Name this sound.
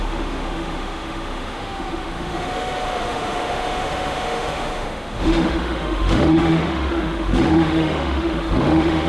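car engine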